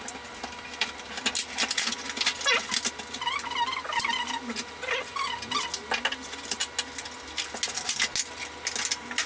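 Stiff clear plastic blister packaging crackling and rustling as it is pulled open, with short squeaks of plastic rubbing on plastic and light clicks of the parts being taken out and handled.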